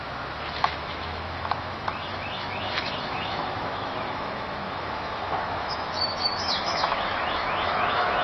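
Small birds chirping in quick runs of short, falling notes, repeated a few times, over steady outdoor background noise. A few light clicks sound around a half and one and a half seconds in.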